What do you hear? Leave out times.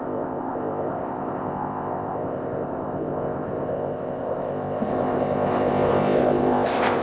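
McDonnell Douglas F-4 Phantom II's twin jet engines at takeoff power as it lifts off and climbs away.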